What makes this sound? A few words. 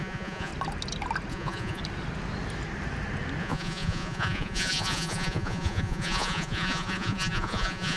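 water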